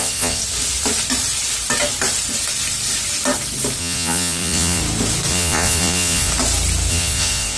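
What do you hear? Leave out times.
Chopped green chillies and a tempering of mustard seeds and dals sizzling in hot oil in a stainless steel kadai. A spoon scrapes and clinks irregularly against the pan as they are stirred.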